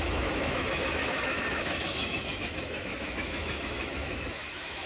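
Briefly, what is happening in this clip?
Double-stack intermodal freight train's well cars rolling past close by: a steady low rumble with dense rapid clicking of steel wheels on the rails.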